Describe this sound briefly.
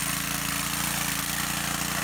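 KT196 go-kart's 196cc engine running under throttle while the kart ploughs through muddy pond water, with splashing spray.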